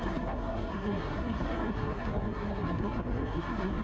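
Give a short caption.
Steady wind rush on a GoPro's microphone while riding a road bike at speed.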